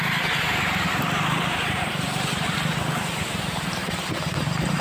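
Heavy monsoon rain pouring down in a steady hiss, with a low steady engine hum underneath and a few sharp taps in the last couple of seconds.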